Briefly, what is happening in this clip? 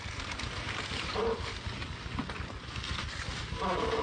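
Underbone motorcycle engine running with a steady low pulsing, under wind and rough-trail noise.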